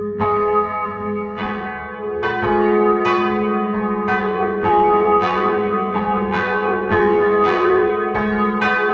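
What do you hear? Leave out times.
A peal of swinging bronze church bells tuned C♯, E and F♯, with a smallest bell on A♭ added, striking over and over in a crossed falling order.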